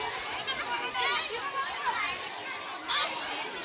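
Many children's voices chattering and calling out over one another at play, with no single clear speaker.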